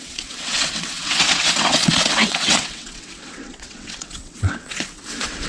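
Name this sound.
leaf litter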